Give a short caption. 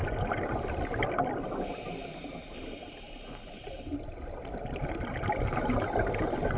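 Scuba diver breathing through a regulator underwater.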